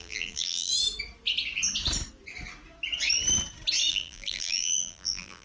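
Caged European goldfinches singing: phrases of quick high twittering chirps and fast sweeping notes, with short gaps between them. Two soft low thumps come about two and three and a half seconds in.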